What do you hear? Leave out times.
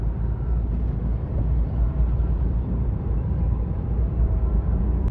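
Low steady rumble of a car heard from inside the cabin.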